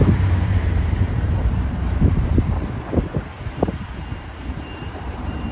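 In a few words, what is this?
diesel engine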